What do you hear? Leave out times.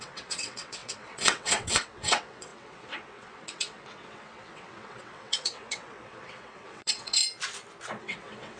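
Steel parts clinking and clicking by hand in irregular bunches as a flat steel bracket, bolts and washers are fitted together.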